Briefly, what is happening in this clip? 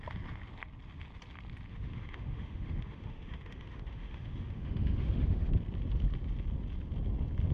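Wind buffeting the action camera's microphone while riding an electric bicycle over a gravel path, with tyres crackling on the gravel.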